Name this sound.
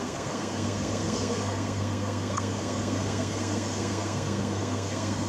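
machine hum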